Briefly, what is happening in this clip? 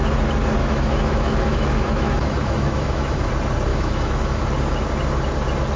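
A vehicle's engine idling with a steady low hum.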